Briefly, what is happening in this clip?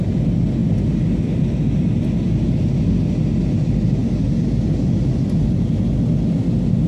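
Steady cabin noise inside an Airbus A320 in flight: a constant low rumble of jet engines and rushing air.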